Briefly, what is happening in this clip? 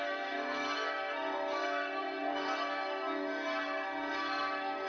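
A single swinging church bell, bell 4 of the peal, ringing full and steady. It is struck at an even, regular pace and each stroke rings on into the next.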